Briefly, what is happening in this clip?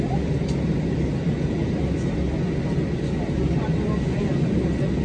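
Boeing 787 Dreamliner's jet engines at taxi power, a steady low rumble heard through terminal window glass.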